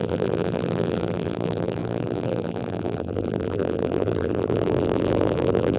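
Busy street traffic, with a passenger jeepney's diesel engine rumbling louder as it draws close, loudest about four and a half to five and a half seconds in. A quick run of sharp clicks comes near the end.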